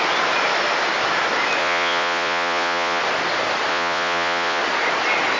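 Steady outdoor background noise, an even hiss like wind and rustling, with a few faint short high chirps.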